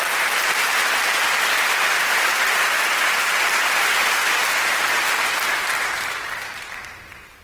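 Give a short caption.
Concert hall audience applauding steadily.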